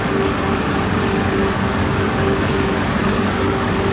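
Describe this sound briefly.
Textile waste recycling machinery running as it delivers a layer of opened cotton fibre.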